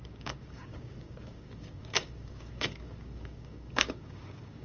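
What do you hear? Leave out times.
Stiff chrome trading cards being flipped one at a time off a stack held in the hand.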